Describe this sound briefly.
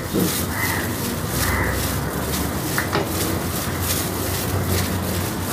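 A hand mixing flour and warm milk in a bowl.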